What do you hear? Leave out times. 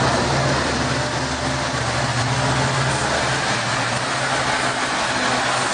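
Long Island Rail Road diesel push-pull train pulling out: the locomotive's engine runs with a deep, steady rumble while the bi-level coaches roll past on the rails.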